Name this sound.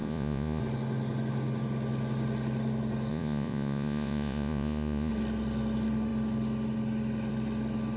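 engine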